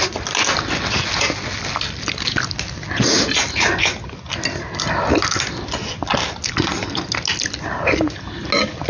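Close-up eating sounds: irregular biting, crunching and chewing as crab legs are sucked and cracked and spicy noodles are eaten, with many short wet clicks and smacks.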